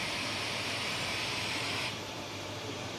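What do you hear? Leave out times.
Steady hiss and machinery noise from an automatic foundry moulding line running on trial.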